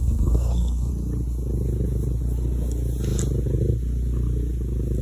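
Domestic cat purring steadily, a rapid, even low rumble close to the microphone.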